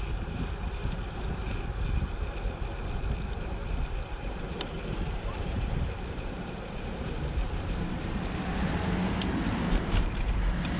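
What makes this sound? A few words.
wind noise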